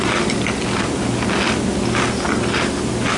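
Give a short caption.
Cinnamon Toast Crunch cereal crunching between the teeth as it is chewed, in short irregular crunches, with now and then a metal spoon clicking in the bowl, over a faint steady hum.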